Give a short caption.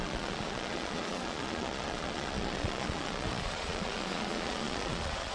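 River water rushing past in a steady, even hiss-like rush.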